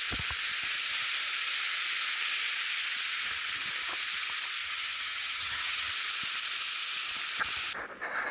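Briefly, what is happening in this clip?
Steady rushing splash of a small waterfall falling onto rocks.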